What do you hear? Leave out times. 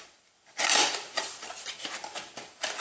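Handling of a small cardboard CPU retail box.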